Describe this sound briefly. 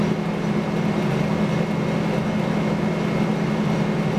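Sawmill machinery running steadily: a constant low drone with a faint, steady high whine above it, no cut starting or stopping.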